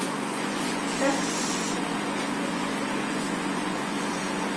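Steady low hum of room tone, with one brief short sound about a second in.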